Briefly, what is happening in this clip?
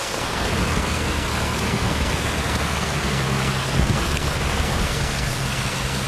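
Jeep Cherokee driving through muddy water: a steady hiss of water spraying up from the tyres and splashing the body and windscreen.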